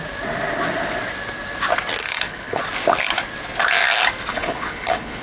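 A plastic water bottle being handled and opened, with scattered clicks and creaks and a short rushing hiss about three and a half seconds in.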